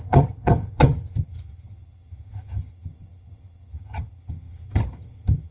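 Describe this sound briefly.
A cleaver chopping through raw corn cobs on a wooden cutting board.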